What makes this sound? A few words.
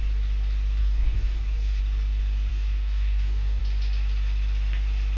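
hum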